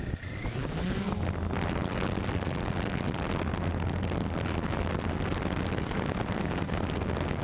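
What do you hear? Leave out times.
Blade 350 QX quadcopter's brushless motors and propellers.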